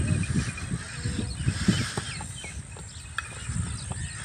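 Small birds chirping and trilling in farmland, over an uneven low rumble.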